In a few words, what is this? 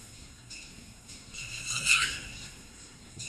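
bird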